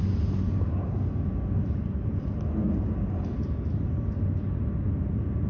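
A steady low rumble of background noise with a faint hum.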